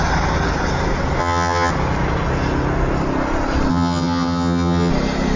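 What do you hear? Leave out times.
KTM 390 Adventure's single-cylinder engine running on the road, a steady low hum.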